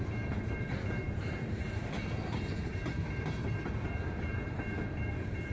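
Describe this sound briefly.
Freight train of covered grain hopper cars rolling past close by: a steady heavy rumble of steel wheels on rail, with scattered clicks of the wheels over rail joints and a thin steady high whine above it.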